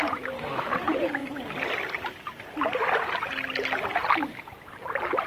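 Water splashing and sloshing close by, an uneven run of small splashes as someone moves through shallow river water.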